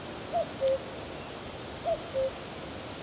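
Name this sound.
cuckoo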